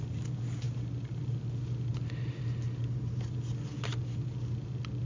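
Steady low hum in the room, with a few soft ticks and light rustles of hockey trading cards being handled in cotton gloves.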